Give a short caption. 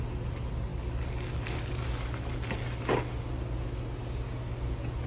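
Steady low mechanical hum.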